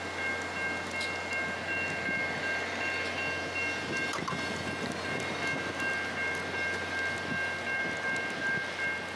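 Via Rail passenger cars rolling past at track level: a steady rumble of wheels on rail with a few sharp clicks. A steady high-pitched whine runs underneath.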